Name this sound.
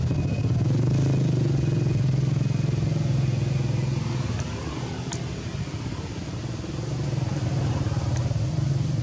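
engine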